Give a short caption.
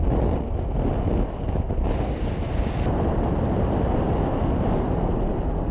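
Steady rush of airflow buffeting the camera microphone of a paraglider in flight.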